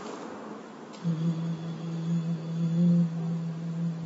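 A faint click about a second in, then a low steady droning tone that holds on, with a fainter high ringing over it that fades after a couple of seconds.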